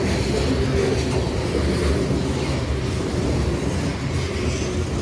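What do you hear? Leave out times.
Covered hopper cars of a freight grain train rolling past close by.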